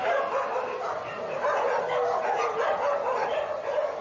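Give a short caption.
Many shelter dogs barking, yipping and whining at once in a steady overlapping chorus.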